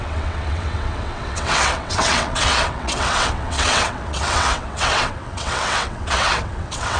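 A wooden spatula rubs and scrapes across a granite-coated pan as it pushes a bazlama flatbread around. The scraping comes in quick, even strokes of about two to three a second, starting about one and a half seconds in.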